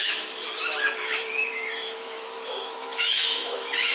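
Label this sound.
bird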